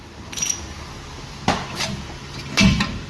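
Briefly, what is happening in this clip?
A few separate knocks and clunks.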